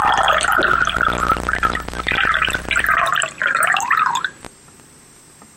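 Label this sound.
wine pouring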